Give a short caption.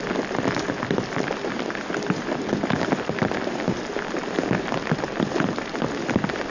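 Heavy rain falling.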